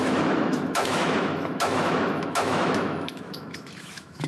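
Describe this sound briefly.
Shots from a Springfield Armory Hellcat micro-compact 9mm pistol at an indoor range.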